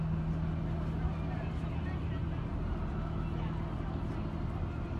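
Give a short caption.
City street ambience: indistinct voices of passers-by and traffic, over a steady low hum that runs throughout.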